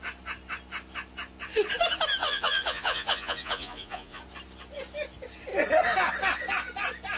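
A man laughing loudly in rapid, rhythmic bursts of several pulses a second. The laugh swells about one and a half seconds in and again near the end.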